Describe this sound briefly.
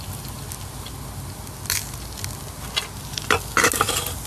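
Glowing charcoal in a homemade pizza oven, crackling and ticking with sharp, sparse clicks over a faint sizzle.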